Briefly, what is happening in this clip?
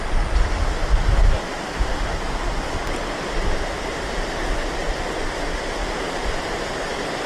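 Steady rush of flowing shallow river water.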